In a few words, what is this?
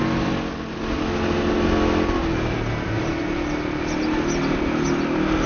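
ATV engine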